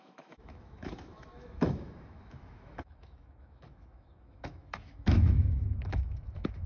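Thuds of a parkour athlete's feet and body landing on mats and pavement, with lighter taps and scuffs in between. The loudest thud comes about five seconds in and is followed by a short low rumble.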